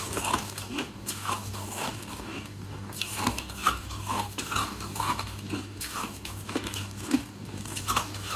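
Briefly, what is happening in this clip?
A person biting off and chewing chunks of snow-like frozen ice, a steady run of crisp, irregular crunches.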